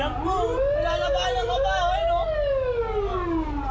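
Emergency vehicle sirens wailing: one rises in pitch for about two seconds and then falls, while another siren warbles over it. A steady low rumble from the moving truck runs underneath, heard from inside the cab.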